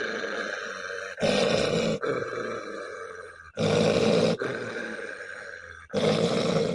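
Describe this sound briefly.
A dog growling and snarling in aggression, a run of about eight growls back to back, one per breath. Each starts abruptly and fades.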